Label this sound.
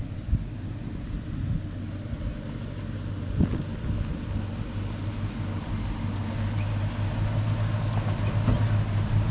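truck engine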